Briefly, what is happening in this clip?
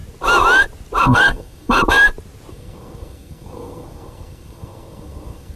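Burchell's zebra calling.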